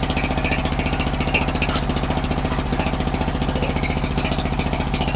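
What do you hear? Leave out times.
Engine of a brick-moulding machine running steadily at an even speed, a constant low mechanical hum.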